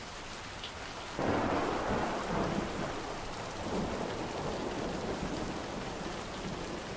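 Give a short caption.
Steady rain.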